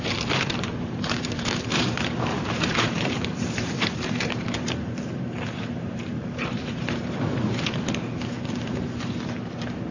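Soft rustling and crinkling with scattered sharp clicks, busiest in the first half and thinning out later, over a faint steady hum.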